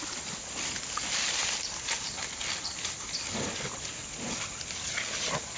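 A cow grazing close up, tearing grass off in short irregular rips about once a second as it crops and chews.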